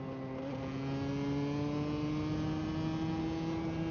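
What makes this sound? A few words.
motorcycle engine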